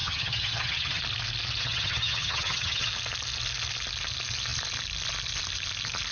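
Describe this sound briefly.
Whole fish frying in hot oil in a stainless steel pan: a steady sizzling hiss dotted with small crackles and pops. A steady low hum runs underneath.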